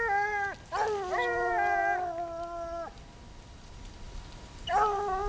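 Ariégeois scenthounds baying in long drawn-out howls: one call, then two voices overlapping for about two seconds, a pause, and another call near the end. This is the pack giving tongue as it trails a hare.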